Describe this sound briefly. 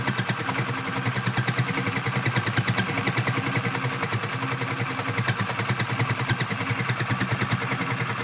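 Battery-powered Sew Cool toy sewing machine running steadily, its needle punching rapidly up and down through the fabric as it stitches.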